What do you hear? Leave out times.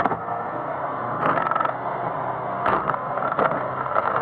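The original 140 hp 3.0-litre four-cylinder MerCruiser sterndrive engine of a 1978 Draco 20 DC running under way, heard from inside the cabin.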